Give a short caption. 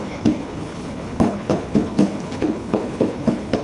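Hands repeatedly striking solid-top rubber floor mats, knocking the interlocking edges together.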